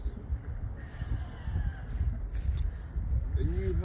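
Wind buffeting the microphone as a steady low rumble, with faint voices, one clearer shortly before the end.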